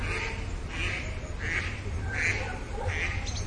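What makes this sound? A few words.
bird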